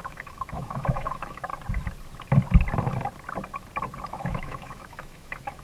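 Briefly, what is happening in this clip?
Kayak paddling on calm lake water.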